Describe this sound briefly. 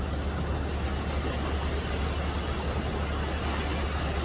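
Steady low rumble and rush of surf and wind on the microphone.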